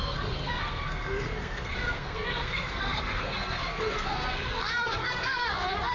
Class break time, Primary school students
Taichung City, Taiwan, 22 March 2017